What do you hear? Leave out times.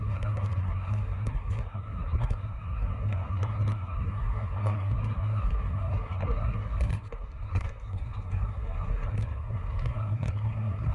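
Wind rushing over the microphone of a road bike at racing speed, a heavy steady rumble, with the hum of tyres on asphalt and many scattered clicks and rattles from the bike.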